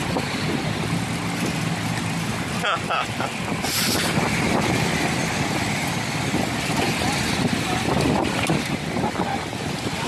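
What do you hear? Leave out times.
Steady hum of road traffic and wind noise heard from a moving bicycle.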